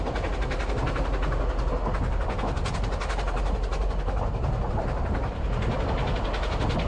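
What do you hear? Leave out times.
Narrow-gauge steam train running steadily along the track, heard from an open-sided carriage: a continuous rumble of the wheels on the rails with fast, irregular clicking.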